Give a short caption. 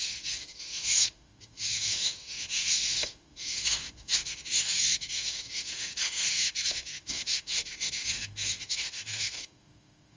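Black felt-tip marker drawn across paper.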